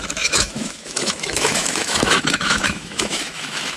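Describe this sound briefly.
Branches and brush rustling and scraping against a hiker and body-worn camera while pushing through dense overgrowth, with footsteps crunching on dry leaves and twigs: an irregular run of crackles and swishes.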